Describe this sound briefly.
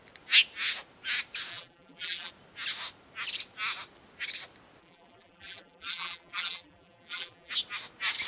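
Male satin bowerbird giving courtship calls to a female at his bower: a long run of short, harsh notes, irregularly spaced.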